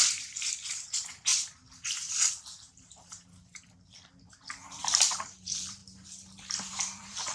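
Newborn macaque suckling hard at its mother's nipple: irregular wet sucking and breathy sounds, with a quiet spell near the middle.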